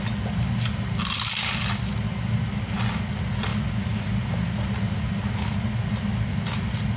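A person chewing a crunchy salad and cracker with her mouth closed, with one loud crunch about a second in and smaller crunches after it.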